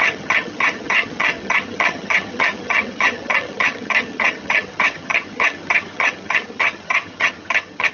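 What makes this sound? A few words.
ticking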